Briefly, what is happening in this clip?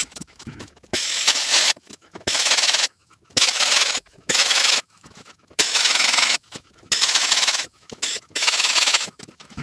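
Handheld recirculating sandblast gun with a cup and dust bag firing copper-slag abrasive against the painted steel of a car door in short trigger bursts: a harsh hiss of air and grit, about a dozen blasts with brief pauses between them.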